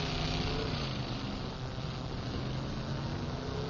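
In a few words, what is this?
truck engine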